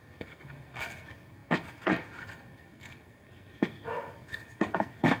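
Pine shelf pieces knocking and rubbing together as they are handled and fitted by hand: a few sharp wooden knocks, the loudest about one and a half seconds in, and a quick run of three near the end.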